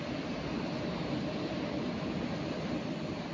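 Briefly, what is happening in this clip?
City street traffic: a steady rumble of engines and tyres on a wet road.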